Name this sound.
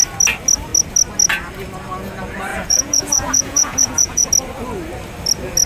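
cricket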